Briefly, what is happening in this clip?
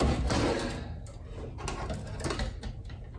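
Thin metal wire wreath forms clattering and clinking against each other and the tabletop as they are fastened together with plastic zip ties, with the quick ratcheting of the ties being pulled tight.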